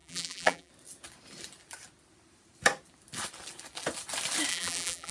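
Rustling and crinkling of things being handled and rummaged through, with two sharp clicks, about half a second in and about two and a half seconds in, and a steadier rustle over the last couple of seconds.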